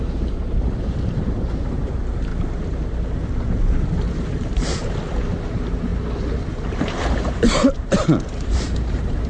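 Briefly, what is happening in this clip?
Steady low drone of a sport-fishing boat at sea, with wind on the microphone and water washing along the hull. A few short louder knocks or splashes come through.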